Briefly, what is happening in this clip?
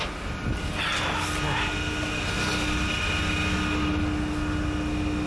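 Rollback tow truck's engine running steadily.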